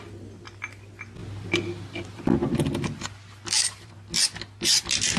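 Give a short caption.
Small metal parts of a rusty vintage car horn being handled and unscrewed with a socket: a scatter of clicks, scrapes and clinks.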